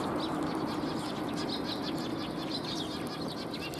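A flock of Eurasian tree sparrows feeding on the ground, giving many short overlapping chirps, with some wing flutter among them.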